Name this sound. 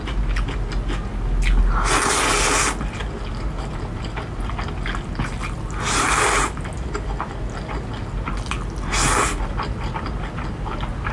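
noodle slurping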